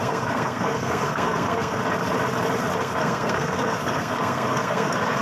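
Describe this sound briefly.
Concrete pipe spinning machine running.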